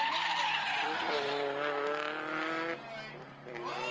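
Drift car sliding sideways, its rear tyres skidding while the engine is held at high revs. The engine note sweeps early on, holds steady, then drops off suddenly about three seconds in.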